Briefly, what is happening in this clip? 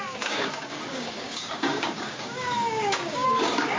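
Children's excited exclamations, their voices sliding up and down in pitch, over the clatter of black steel frying pans knocking on a gas range as thin pancakes are tossed and flipped, with pancakes sizzling in the pans.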